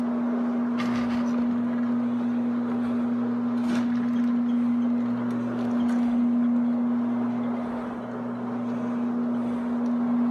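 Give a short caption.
CleanFix MD-180 rotary floor machine running on carpet: its motor gives a steady hum, with the hiss of the pad scrubbing the pile under it.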